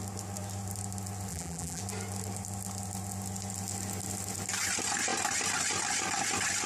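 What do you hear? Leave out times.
Biryani rice frying in a metal pan, sizzling as it is tossed and stirred, with a metal spoon scraping and knocking against the pan.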